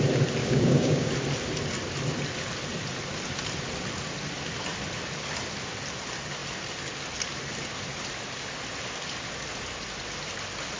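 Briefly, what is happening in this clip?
Thunderstorm along a squall line: steady downpour of rain.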